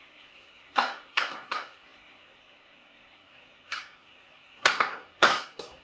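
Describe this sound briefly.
Light, sharp taps and clicks at irregular intervals, about fifteen in all and several in close pairs, over a faint steady hiss.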